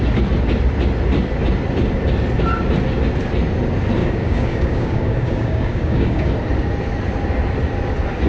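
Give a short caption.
Interior of an Ansaldo-Sirio (AnsaldoBreda) low-floor tram running along the track: a steady rumble of wheels and running gear.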